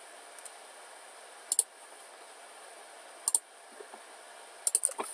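Computer mouse clicking: a faint click, then two sharp double clicks about two seconds apart, then a quick run of clicks near the end, over a faint steady hiss.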